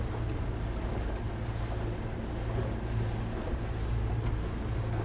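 Outboard motor running steadily as a small open boat cruises, with water rushing in the churning wake and wind buffeting the microphone.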